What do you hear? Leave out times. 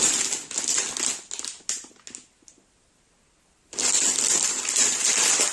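Clear plastic packaging bag crinkling as it is handled, in several bursts with short pauses between them.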